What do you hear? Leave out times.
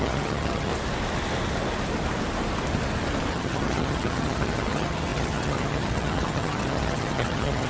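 Steady rain falling, an even hiss with no words over it.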